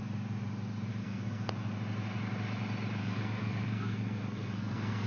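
Golf cart motor running with a steady low hum at an unchanging pitch.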